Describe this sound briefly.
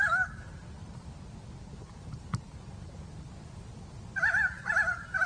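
Channel-billed cuckoo calling: loud, wavering notes in groups of three.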